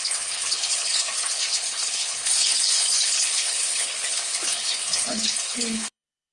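Vegetable manchurian balls deep-frying in hot oil in a steel kadhai: a steady sizzling hiss dotted with many small crackles. The sound cuts off abruptly about six seconds in.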